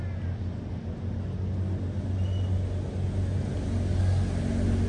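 A motor running with a steady low hum, a little louder about four seconds in, with a few faint chirps above it.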